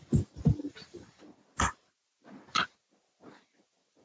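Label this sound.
knocks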